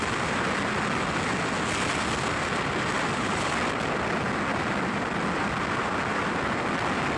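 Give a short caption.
Freefall wind rushing over the camera microphone during a tandem skydive with the drogue chute out: a loud, steady roar of air across all pitches.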